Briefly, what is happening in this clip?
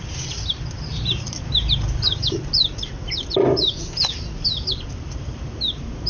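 Caged quails chirping: a steady run of short, high, falling peeps.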